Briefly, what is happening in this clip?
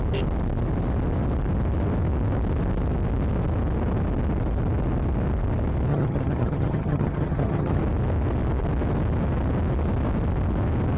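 TVS NTORQ 125 scooter's single-cylinder engine accelerating hard from low speed toward its top speed.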